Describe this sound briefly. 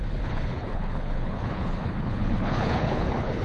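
Airflow rushing over the microphone of a camera mounted on a hang glider in flight: a loud, steady rush of wind noise that swells and eases now and then.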